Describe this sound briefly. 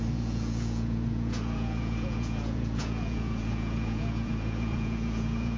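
A vehicle engine idling steadily with an even low hum.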